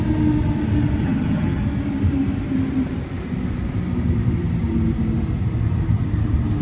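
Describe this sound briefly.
Sydney Trains Waratah electric train pulling in on the next track and slowing to a stop: its traction motors whine in several tones that slowly slide down in pitch, over a steady rumble.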